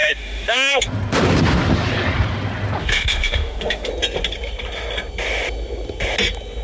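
Challenger 1 tank's 120 mm main gun firing once, heard inside the turret: a single heavy blast about one and a half seconds in, with a long fading rumble. Scattered clicks and knocks follow.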